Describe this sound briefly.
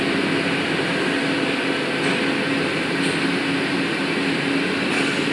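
Steady factory machinery noise from an engine production line, with a held low hum and a few faint clicks.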